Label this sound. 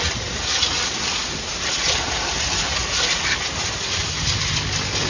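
pressure washer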